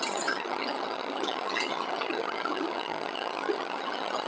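Shallow rocky river running over stones: a steady rush of water with small splashes and a few sharp clicks about half a second in.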